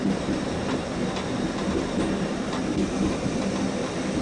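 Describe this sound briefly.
Carriage of the Rasender Roland, Rügen's narrow-gauge steam railway, rolling along with a steady rumble and irregular knocks as the wheels cross rail joints.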